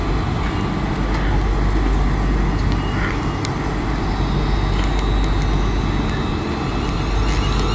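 Steady low rumble of vehicle noise with no rise or fall. A faint high whine comes in about halfway through.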